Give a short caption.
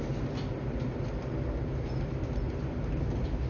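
Solaris Trollino 12 IV trolleybus under way, heard from inside the passenger cabin: steady running rumble with a held hum from the drive, and small rattles and knocks from the body.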